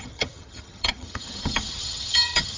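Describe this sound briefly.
Irregular metallic clinks and knocks of steel hydraulic hose fittings being handled and fitted by hand at a wheel loader's hydraulic valve block, a few of them sharper and louder.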